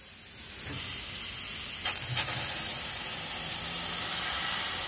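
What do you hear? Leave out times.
3000 W fiber laser cutting machine cutting steel plate.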